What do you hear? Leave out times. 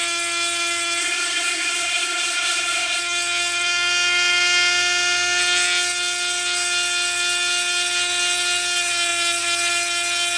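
Dremel-clone rotary tool running through a flexible extension shaft with a small grinding stone, giving a steady high whine as the stone is worked lightly over the teeth of a worm wheel to dress off machining marks.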